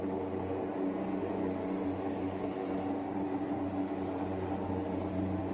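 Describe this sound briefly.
Twin-barrel thermal fogging machine running, a steady loud engine drone with no change in pitch while it pours out insecticide fog.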